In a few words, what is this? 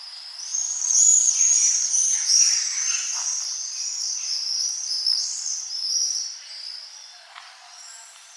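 bird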